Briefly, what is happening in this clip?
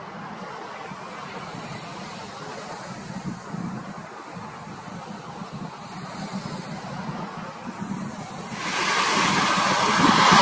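Small sea waves breaking and washing up a sandy beach.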